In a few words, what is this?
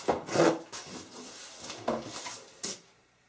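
cardboard box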